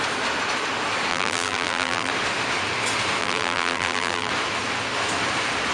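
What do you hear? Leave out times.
A long freight train of loaded open coal wagons rolling past at speed, with steady wheel and rail rumble and clickety-clack, and now and then a brief high wheel squeal.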